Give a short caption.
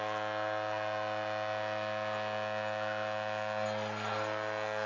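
Arena goal horn sounding one long, steady, low blast to mark a goal, with the crowd cheering beneath it.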